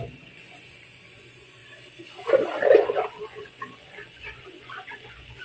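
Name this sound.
running water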